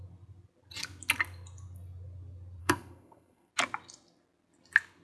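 Plastic kitchen tongs clacking against a glass bowl and a pot as wet parboiled sweet potato sticks are lifted out of water, about six sharp clicks a second or so apart. A low steady hum sits under them and stops a little past halfway.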